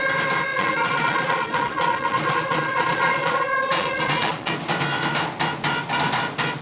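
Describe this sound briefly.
Many Perchten bells clanging in an irregular din.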